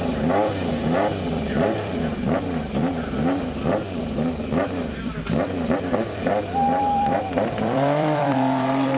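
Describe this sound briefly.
Racing motorcycle engine idling steadily.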